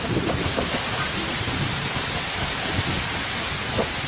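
Kitchen knife slicing a white onion into rings on a wooden cutting board: a few soft knocks as the blade meets the board, over a steady hiss of background noise.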